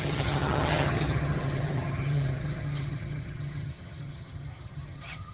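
A small motorbike engine passing by: its pulsing engine note swells to a peak about half a second in, then fades away over the next few seconds.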